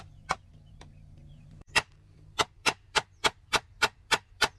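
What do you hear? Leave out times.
Sharp knocks on bamboo as an upright bamboo pole is driven into a hole cut in a bamboo crosspiece of a chair frame. A few single knocks come first.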